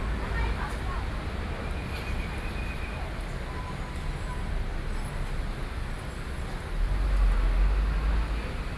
walking in the Noisy street, Sony PCM D50 + Soundman OKM II